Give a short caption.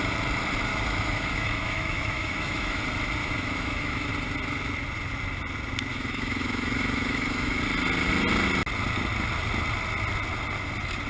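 Dual-sport motorcycle engine running while being ridden.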